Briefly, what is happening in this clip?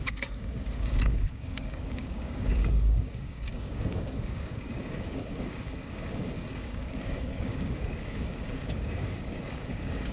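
Wind buffeting the microphone and a low road rumble while riding a bicycle.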